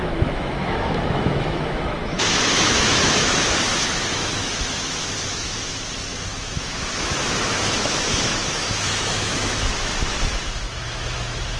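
Sea waves washing and surging, with wind noise on the microphone. The steady hiss changes abruptly about two and a half seconds in.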